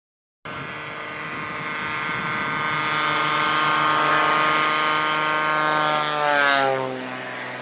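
Single-engine crop-dusting airplane taking off: the drone of its engine and propeller starts about half a second in, grows louder as it approaches, then drops in pitch as it passes by near the end.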